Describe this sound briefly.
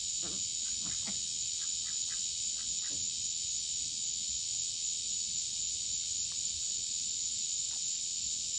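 Steady, high-pitched chorus of crickets and other night insects.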